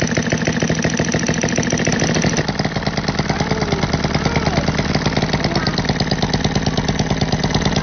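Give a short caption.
Miniature single-cylinder hit-and-miss petrol engine running, a rapid, even stream of sharp mechanical beats.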